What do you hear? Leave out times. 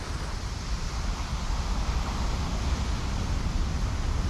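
Ocean surf washing below the cliffs, mixed with wind rumbling on the microphone.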